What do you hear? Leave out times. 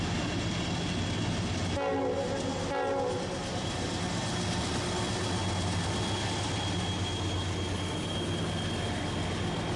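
Norfolk Southern diesel-electric locomotives running past, their engines a steady low drone that grows a little louder as they come by, over a thin high wheel squeal.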